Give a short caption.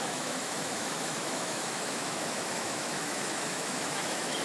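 Decorative fountain's arcing water jets splashing into its basin: a steady, even rush of falling water.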